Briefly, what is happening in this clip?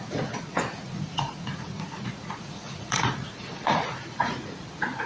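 A screwdriver working the screws of an electric hair clipper's housing: scattered small clicks and ticks of metal on screw heads and the clipper body.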